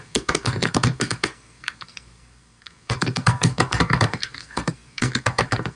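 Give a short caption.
Typing on a computer keyboard.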